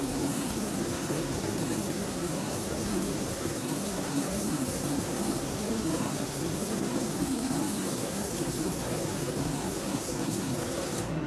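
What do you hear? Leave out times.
Paint spray gun hissing as it lays down the first coat of paint.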